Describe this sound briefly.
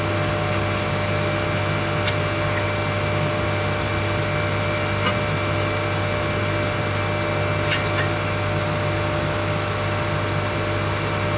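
Sweet potato chunks deep-frying in a stainless steel pot of oil.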